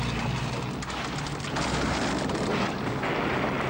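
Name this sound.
bulldozer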